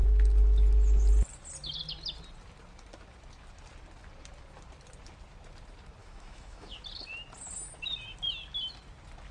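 A steady low electrical hum that cuts off suddenly about one and a half seconds in, then faint bird chirps in two brief bouts.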